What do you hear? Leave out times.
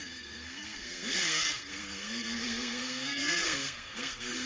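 Dirt bike engine revving up and falling back over and over as it is ridden.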